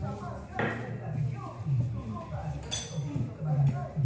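Two sharp metallic clicks, about a second in and again near three seconds, the second one bright and ringing: a cigar roller's curved steel knife (chaveta) set down and knocked against the wooden rolling board, with voices talking in the room.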